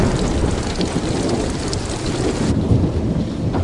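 Heavy rain with a long rumble of thunder, loudest at the start and slowly fading. About two-thirds of the way through, the rain's hiss cuts off and a low rumble carries on.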